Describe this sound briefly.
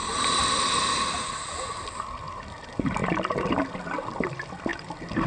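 Scuba regulator breathing heard underwater.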